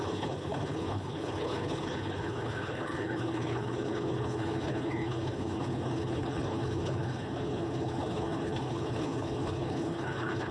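Heavy truck's diesel engine running steadily, heard from inside the cab as the truck drives on.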